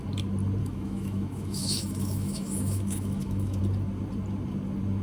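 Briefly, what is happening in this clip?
Spicy instant ramen being eaten.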